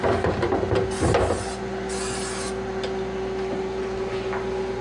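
Cooking spray from an aerosol can, two short hisses about a second apart, after a few knocks and clatters of handling things on the counter. A steady low hum runs underneath.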